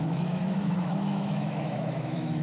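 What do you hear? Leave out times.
Engines of a pack of banger racing cars running past on the oval, a loud, steady mix of several revving engines.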